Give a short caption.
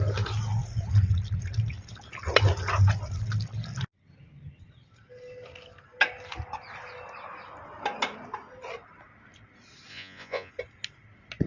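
A big aluminium pot of beef curry bubbling as it simmers, with a ladle clinking in it now and then.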